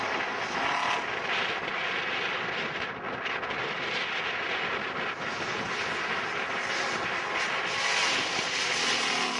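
Classic Ford Mustang fastback's engine running hard as the car is driven quickly through a cone course. Its pitch rises as it accelerates near the end.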